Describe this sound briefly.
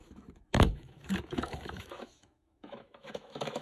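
Rustling, scraping and knocking of handling noise in broken stretches.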